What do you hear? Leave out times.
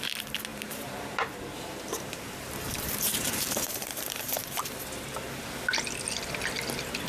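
Liquid, the acetic acid and hydrogen peroxide for making peracetic acid, poured into a glass Pyrex measuring jug in two goes.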